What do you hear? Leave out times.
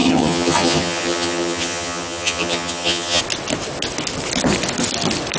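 A small dog scampering on a hardwood floor after a tennis ball: claws tapping irregularly, with scattered knocks.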